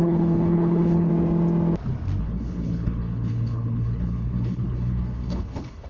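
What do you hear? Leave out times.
Yamaha outboard motor running steadily under way.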